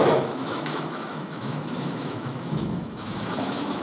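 Marker pen writing on a flip-chart pad in a series of short, faint strokes, with a denser run near the end.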